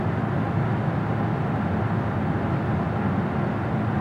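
Steady background noise with a low hum, unchanging and with no distinct sounds in it.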